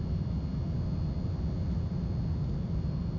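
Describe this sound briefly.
Cabin noise of an Embraer 195LR during the climb after takeoff: the steady roar of its GE CF34-10E turbofan engines, a deep rumble with a thin high whine over it, heard from inside the cabin beside the engine.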